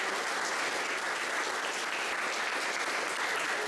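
Standing audience of a few dozen people applauding steadily.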